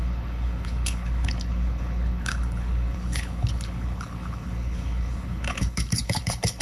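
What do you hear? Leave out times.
A few scattered clicks.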